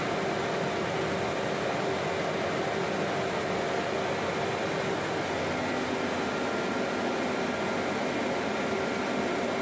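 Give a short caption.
Steady machinery drone of a running HDPE pipe extrusion line, with several steady hum tones under the noise.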